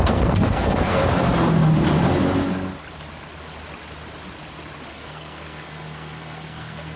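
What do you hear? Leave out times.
Jet boat engine running hard with water rushing past the hull, heard from on board.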